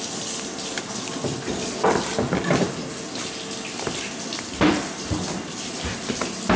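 Kitchen knife cutting slices off a block of cheddar cheese, the blade knocking sharply on the wooden board several times, a second or two apart, the loudest about four and a half seconds in and near the end, over a steady hiss.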